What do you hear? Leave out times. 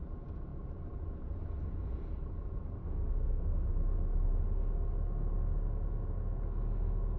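A car's engine and tyres running at low speed, heard from inside the cabin as a steady low rumble.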